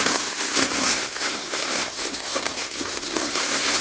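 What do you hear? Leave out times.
Shiny metallic gift wrap and foil crinkling and rustling as it is snipped with scissors and pulled apart by hand. It goes in long stretches.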